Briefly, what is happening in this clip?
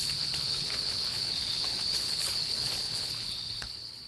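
Steady high-pitched chorus of insects, with a few scattered sharp clicks and knocks.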